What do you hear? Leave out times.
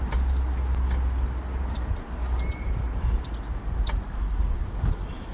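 Socket ratchet clicking in short, irregular runs as a spark plug is turned in the cylinder head of a BMW M30 straight-six, over a low rumble.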